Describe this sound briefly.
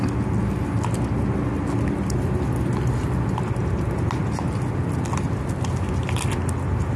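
Dog chewing and biting into a whole raw fish, with scattered wet crunches and sharp clicks as it tears at the flesh and bones. A steady low hum runs underneath.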